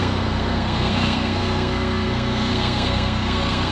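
Small tiller-steered outboard motor on a Solo Skiff running steadily under way, with water washing along the hull.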